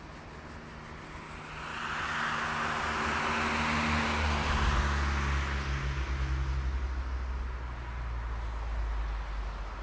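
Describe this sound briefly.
A road vehicle passing on the road below.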